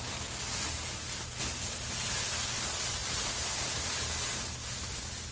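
Thin plastic bag being opened and handled, crinkling and rustling.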